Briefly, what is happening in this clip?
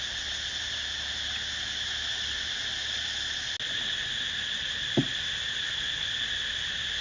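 Steady, high-pitched insect chorus, a continuous shrill drone in several pitch bands.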